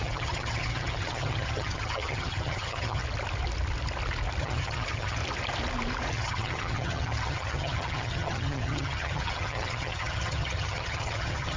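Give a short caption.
Water running and trickling steadily in a koi pond, with a low rumble underneath.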